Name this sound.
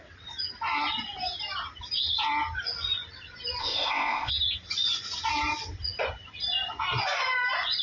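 junglefowl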